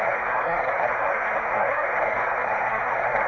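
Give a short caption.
Steady hiss of static on the analog FPV video link's audio channel, which carries the sound from the wing's onboard camera microphone.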